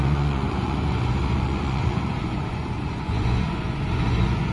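Kubota tractor's diesel engine running steadily under load as it pushes through a flooded, muddy rice paddy, with water churning around its wheels and front blade.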